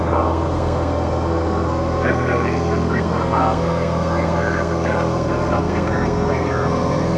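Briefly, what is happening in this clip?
Cessna 182's six-cylinder piston engine and propeller droning steadily at takeoff power, heard from inside the cabin, through the takeoff roll and climb-out.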